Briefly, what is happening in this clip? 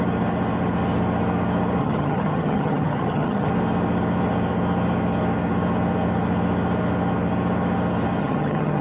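An engine running steadily at constant speed: a low hum with several steady tones that does not change.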